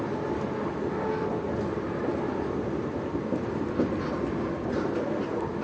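Steady running noise inside a moving passenger train carriage: an even low rumble of wheels on the rails, with a few faint clicks.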